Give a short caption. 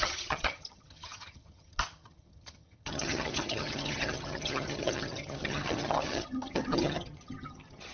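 Tap water running and splashing into a stainless-steel sink basin while snap pea pods are washed by hand.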